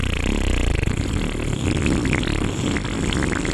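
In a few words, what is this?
balloon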